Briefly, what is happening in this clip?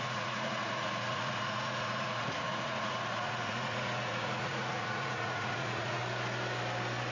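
A vehicle engine running steadily.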